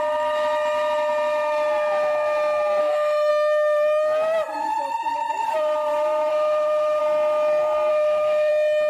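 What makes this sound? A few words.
conch shell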